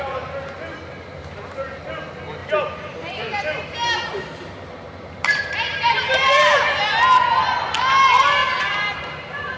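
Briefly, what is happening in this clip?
Softball infield practice: distant shouts and chatter from players, with scattered sharp pops and cracks of bat on ball and ball into glove, over a steady low hum.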